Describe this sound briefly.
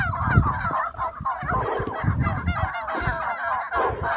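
A flock of domestic turkeys gobbling and calling all at once, a dense, continuous chatter of many birds.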